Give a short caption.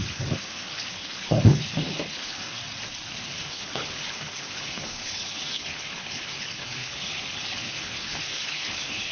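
Capers and caper brine sizzling steadily in a frying pan with browned doves over a raised gas flame.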